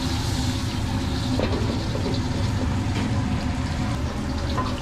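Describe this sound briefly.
A whole fish pan-frying in oil in a wok: steady sizzling over a constant low hum from the kitchen range, with scattered clicks of utensils against the wok.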